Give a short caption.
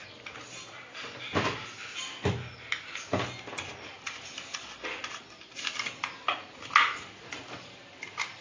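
Handling noises from a water purifier's plastic power-supply box and wiring being held and moved in its plastic housing: scattered light clicks and taps.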